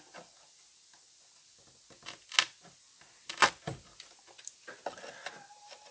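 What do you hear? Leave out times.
Metal chassis of a 1955 Telefunken Operette 6 tube radio rubbing and knocking against its wooden cabinet as it is tugged and wiggled; it is stuck fast, its mounting grommets sticking to the cabinet. A scattering of short knocks and scrapes.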